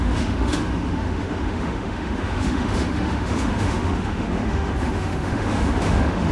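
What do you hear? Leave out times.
Loaded BOMN flat wagons of a freight train rolling past close by: a steady rumble of wheels on rail with irregular clacks as the wheels cross rail joints.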